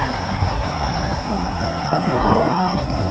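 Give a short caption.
Open-field ambience: a steady high insect drone over a low wind rumble on the microphone.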